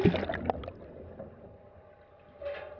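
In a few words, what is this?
kayak roll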